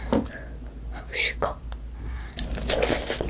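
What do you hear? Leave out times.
A young girl talking close to the microphones while eating, with wet chewing and mouth sounds from spicy tteokbokki.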